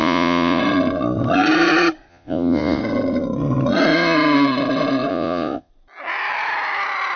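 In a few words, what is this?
boar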